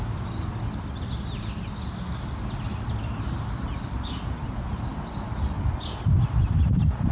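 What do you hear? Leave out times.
Outdoor ambience with many short, high bird chirps scattered throughout over a low steady rumble.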